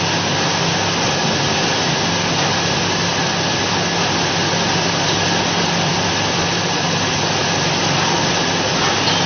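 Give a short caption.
A steady low mechanical hum under a constant even hiss, like a running room appliance such as a fan.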